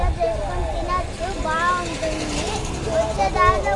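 A young girl talking in a high child's voice.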